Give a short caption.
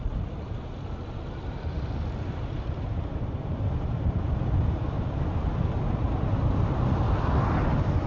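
Road traffic: vehicles passing one after another on a city road over a constant low rumble.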